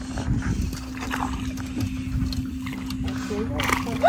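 A small dog whining briefly near the end over a faint steady hum, then a hooked bass splashing at the water's surface on the line just before the end.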